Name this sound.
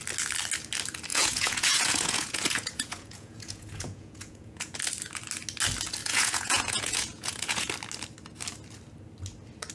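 card pack wrapper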